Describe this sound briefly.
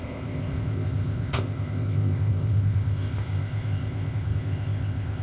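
Steady low hum of running fan-motor and drive machinery.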